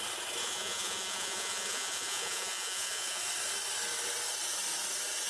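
Yamasu YMS-355A 2800 W cut-off saw with a 355 mm abrasive disc grinding through a metal bar. The cut gives a loud, steady, high-pitched screech of the disc on metal.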